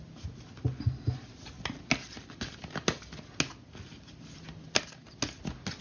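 A deck of oracle cards being shuffled by hand, the card edges flicking and slapping against each other in an irregular run of short, soft snaps.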